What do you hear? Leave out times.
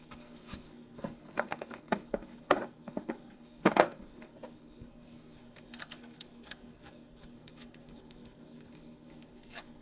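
Small metallic clicks, scrapes and knocks of hex flange nuts being handled and threaded by hand onto the upper strut mount studs, with several louder knocks spread through. A steady low hum runs underneath.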